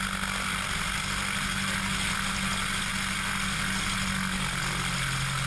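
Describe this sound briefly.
Cessna 150's four-cylinder air-cooled Continental engine and propeller running at low taxi power, its pitch stepping up and down a few times as the throttle is moved.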